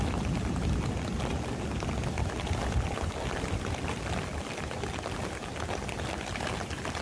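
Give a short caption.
Heavy rain falling steadily, with many separate drops hitting close by.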